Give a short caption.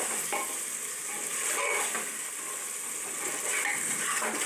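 Steel ladle stirring and scraping mutton curry with tomatoes in an open pressure cooker, over a steady sizzle of frying masala.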